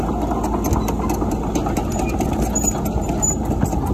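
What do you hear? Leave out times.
Heavy equipment diesel engine running steadily, with a constant low hum.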